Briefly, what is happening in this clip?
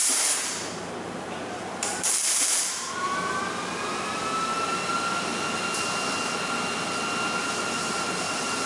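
Wire-feed (MIG) welder laying short stitch welds, 'caterpillars', on steel cap-off plates at the frame rail ends.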